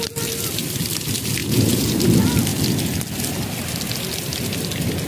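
Steady hiss of rain with many small drop crackles, and a louder low rumble from about two seconds in.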